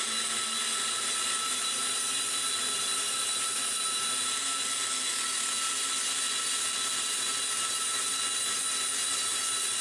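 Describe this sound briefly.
Die grinder running at a steady high speed, its burr cutting inside the exhaust port of an aluminum cylinder head while it is being ported.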